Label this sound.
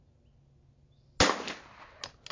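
rifle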